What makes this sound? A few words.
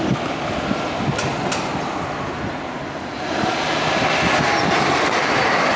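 vehicle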